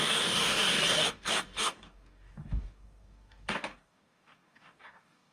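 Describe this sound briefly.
Cordless drill driving a screw into an awning bracket: a few quick bursts.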